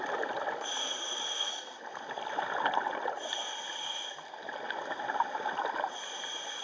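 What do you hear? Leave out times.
Scuba regulator breathing underwater.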